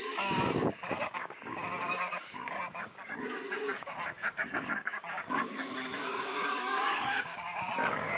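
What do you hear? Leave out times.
Pomeranian geese honking, with many calls overlapping continuously.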